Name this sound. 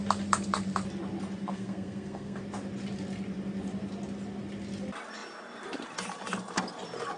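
hum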